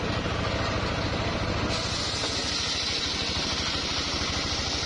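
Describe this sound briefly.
Homemade engine-driven circular sawmill ripping a mahogany log.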